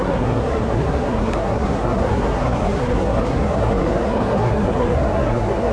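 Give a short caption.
A loud, steady noise throughout.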